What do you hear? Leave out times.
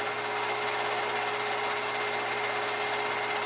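Film projector running, a steady mechanical whir that stays even throughout.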